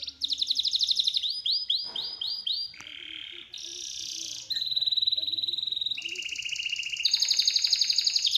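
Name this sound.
bird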